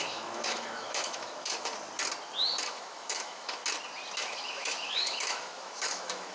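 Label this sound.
ratchet wrench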